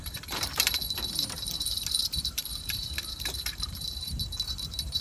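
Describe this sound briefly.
Steady high metallic ringing and jingling over fast clicks from a fishing rod and its reel while a hooked fish is played on the line.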